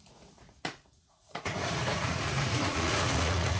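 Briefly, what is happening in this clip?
Electric 9V motor of a LEGO 4561 Railway Express train whirring as the train runs around a circle of plastic track.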